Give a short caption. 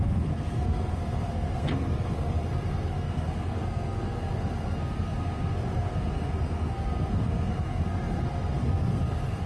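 The diesel engine of a Terex TLB840R backhoe loader running steadily while the backhoe arm is worked.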